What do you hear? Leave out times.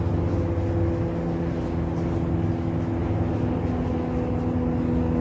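Steady low mechanical hum with several constant pitches, a machine or motor running without change.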